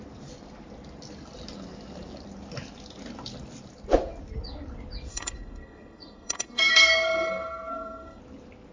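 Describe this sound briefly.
Hands squeezing and kneading wet grated coconut mixed with coconut water in a basin to press out coconut milk: soft wet squishing and dripping.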